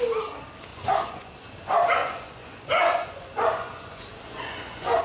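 Shelter dogs barking repeatedly, roughly once a second; the first bark is drawn out into a short howl that falls in pitch.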